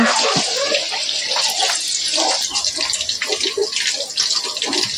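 Cubes of tofu sizzling and crackling as they deep-fry in hot oil in a wok: a steady hiss with many small pops.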